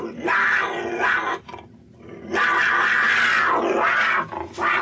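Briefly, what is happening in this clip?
Three wild animals in turn.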